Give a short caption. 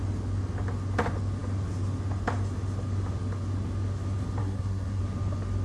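Marker pen writing on a whiteboard: a few short, scattered squeaks and taps of the tip, over a steady low hum.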